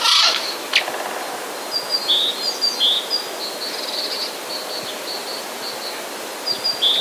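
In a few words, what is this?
jay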